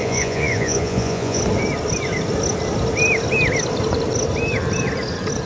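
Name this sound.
insect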